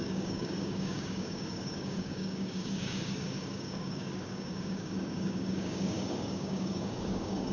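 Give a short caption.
Steady drone of a scrap-rubber cutting machine running.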